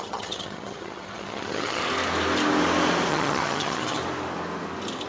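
Grasshoppers dropped into a wok of hot cooking oil, setting off a sizzle that swells over a couple of seconds and then dies down, with a few sharp clicks near the start and again later.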